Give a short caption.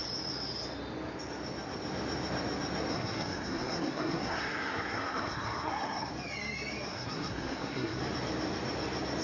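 CNC PVC-pipe threading lathe cutting a blue PVC pipe.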